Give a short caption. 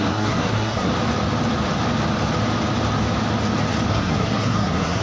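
Bus running steadily on the road: a constant engine drone with road and tyre rumble and a few steady tones, with no breaks or changes.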